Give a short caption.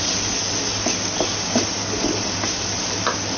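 Sliced onions, green chillies, ginger and garlic sizzling steadily in hot oil in an earthenware pot, the sizzle easing slightly over time. A wooden spatula scrapes and taps against the pot as the mixture is stirred.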